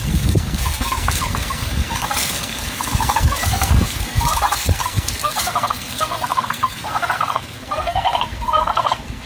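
Domestic turkeys gobbling again and again as they squabble: about ten short, rattling gobbles, with a few low thumps in the first half.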